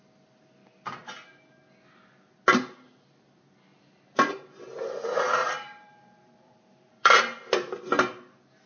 Panela- Pan
Som de panela
pots, cooking, kitchen, chef, pan, frying, pot, metal, stove, pans